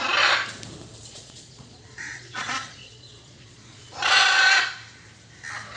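Indian peafowl calling: four harsh, honking calls, loud ones about half a second in and about four and a half seconds in, with weaker ones between and near the end.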